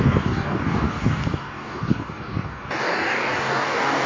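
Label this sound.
car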